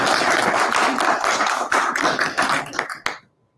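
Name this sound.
applause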